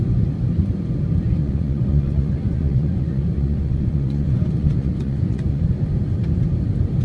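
Steady low rumble of cabin noise inside an Airbus A320-232 airliner in flight: its IAE V2500 turbofan engines and the airflow over the fuselage, heard from a window seat over the wing.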